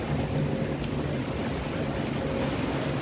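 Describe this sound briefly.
Steady rumble and rushing noise of a river-rapids ride raft riding up the ride's conveyor lift ramp, with water running.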